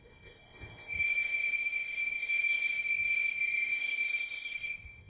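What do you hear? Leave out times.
High-pitched metallic squeal from the soilwork machine as it runs.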